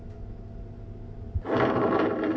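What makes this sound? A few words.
foam blocks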